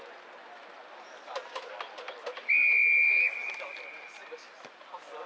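A referee's whistle gives one sharp, steady blast of under a second, about two and a half seconds in, signalling the restart of play in a rugby sevens match. Scattered voices from players and spectators can be heard around it.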